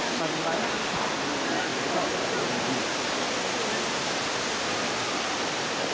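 Steady rushing background noise inside a large tropical greenhouse dome, with a faint murmur of distant voices in it.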